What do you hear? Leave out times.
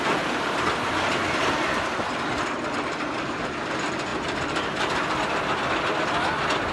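Roller coaster car climbing a chain lift hill, the lift chain clattering steadily under the train.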